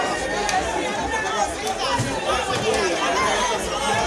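An outdoor crowd of many people talking at once, a steady babble of overlapping voices with no single clear speaker.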